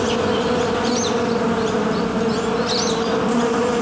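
Steady buzzing of bees, with short high chirps scattered through it.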